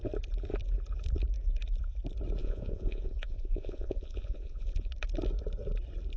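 Water bubbling and gurgling, with many small ticks and a low steady hum underneath.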